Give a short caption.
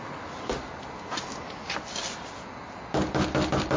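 Knuckles knocking on a front door.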